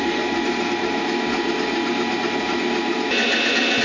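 Hydraulic pump of a load-test rig running steadily, a mechanical drone with several steady tones; the sound changes abruptly about three seconds in.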